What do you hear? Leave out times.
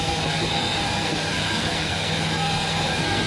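Rack server's cooling fans running steadily, a constant whir with a few steady whining tones.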